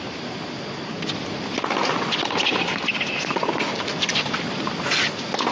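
Tennis rally on a hard court: a string of sharp racket strikes and ball bounces starting about one and a half seconds in, spaced roughly half a second to a second apart, over a steady hiss of stadium ambience.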